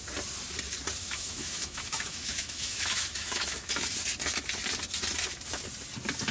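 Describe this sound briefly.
Road and tyre noise inside the cabin of a moving all-electric Tesla Model S 100D: a steady low rumble with many short clicks and knocks scattered through it.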